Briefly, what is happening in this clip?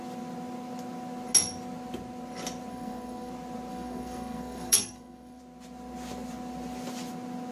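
Gas-shielded MIG welder laying two beads to weld a steel socket onto a four-way lug wrench.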